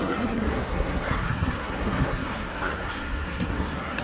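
Bicycle ride heard through an action camera: wind rumbling on the microphone over the rolling noise of the bike. A few faint, short, high squeaks come through.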